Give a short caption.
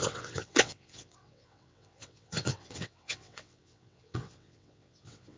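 Art supplies being set down on a wooden tabletop: a handful of separate knocks and clunks.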